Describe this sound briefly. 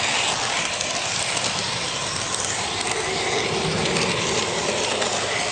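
N-gauge model train running along its track: small electric motor whine and the rattle of wheels on the rails.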